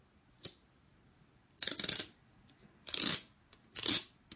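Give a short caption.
A sticky dust-removal sticker is pressed onto a phone screen and peeled off again and again, giving a short peeling rip each time.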